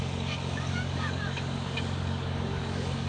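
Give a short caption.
Steady low engine hum.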